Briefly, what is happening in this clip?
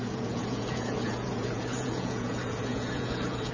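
Aerosol cleaner spraying in a long, steady hiss onto a sludge-coated automatic transmission valve body.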